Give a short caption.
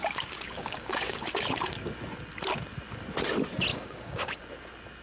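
Water splashing in irregular bursts as a muskie held in the water at the side of a boat thrashes during its release.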